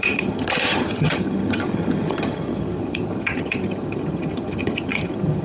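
Small sharp clicks and a short crinkly rustle from a small plastic serum bottle and its cap being handled and opened: a loud click about a third of half a second in, a rustle around one second, then scattered lighter clicks.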